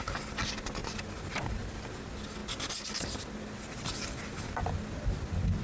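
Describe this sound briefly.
Paper pages of a small paperback being turned and pressed flat by hand.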